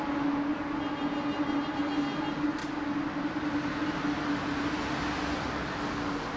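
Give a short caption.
Road traffic on a city street: cars and vans driving past, with steady engine hum and tyre noise. The sound changes abruptly several times.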